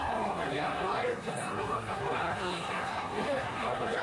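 Men talking: conversational chatter.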